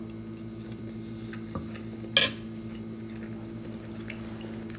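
A metal spoon set down on a ceramic plate, one sharp clink about two and a half seconds in, with a fainter tap a little before it. A steady low hum runs underneath.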